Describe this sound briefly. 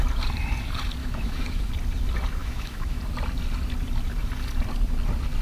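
Kayak paddling: water splashing and dripping off the paddle blades in irregular short splashes, over a steady low rumble.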